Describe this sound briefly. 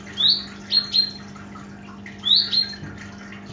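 Chaffinch calling over and over.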